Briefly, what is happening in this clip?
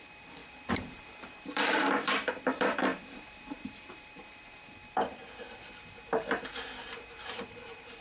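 Hand assembly of a threaded-rod jig.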